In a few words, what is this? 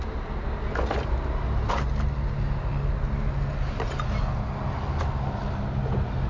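footsteps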